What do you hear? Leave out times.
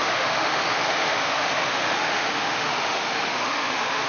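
Turbocharged diesel engine of a MEP-006A 60 kW military generator set starting.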